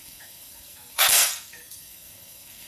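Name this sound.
kitchen utensils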